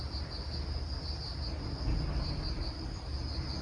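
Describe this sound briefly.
Insects chirring steadily in a fast, even pulsing trill, over a low rumble.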